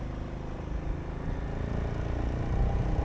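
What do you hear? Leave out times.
Royal Enfield Himalayan's single-cylinder engine running while the motorcycle rides along at town speed, heard from the rider's seat.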